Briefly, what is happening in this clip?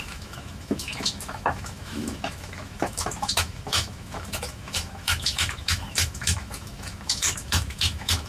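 Hand-held stone pestle knocking on a flat stone grinding slab (Nepali silauto and lohoro), crushing garlic cloves and chilies.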